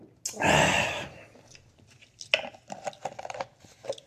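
A man's loud breathy exhale after a swig of juice from a plastic bottle, about half a second in, lasting under a second. It is followed by a scatter of light clicks and rustles as the bottle is handled.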